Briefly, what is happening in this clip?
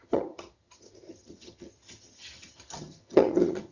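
Handling noises in a car's engine bay: scattered knocks, clunks and rubbing as gloved hands work an A/C manifold gauge hose and its quick coupler onto a service port.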